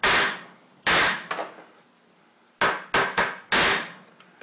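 Hammer striking an old pin used as a drift, held in pliers, to knock a stubborn, flared, never-removed pin out of an AR-15's A2 front sight base. There are six sharp metal blows: two about a second apart, then a pause, then four quick ones near the end.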